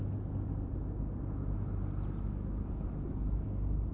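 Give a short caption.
Steady low rumble of a distant engine with wind noise on the microphone.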